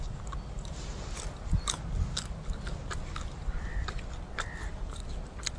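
Mustard plant stalks crackling and rustling as someone pushes through the standing crop, a scatter of irregular sharp snaps over a steady low rumble.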